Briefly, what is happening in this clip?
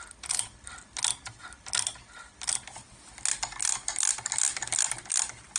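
M5 spiral-fluted tap being turned by hand to cut a thread in a steel gear hub.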